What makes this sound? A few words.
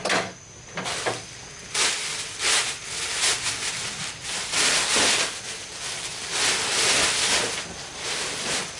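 handling noise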